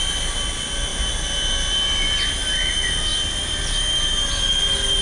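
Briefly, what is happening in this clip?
Carson EC145 DRF fixed-pitch micro RC helicopter in flight: its electric motor and rotor give a steady high whine that wavers slightly in pitch as the throttle changes. Birds chirp now and then.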